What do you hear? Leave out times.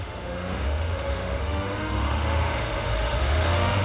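Racing cars' engines revving hard as they lap a dirt circuit.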